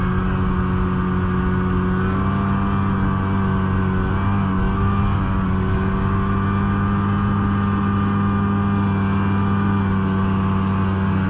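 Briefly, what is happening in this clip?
Snowmobile engine running under way.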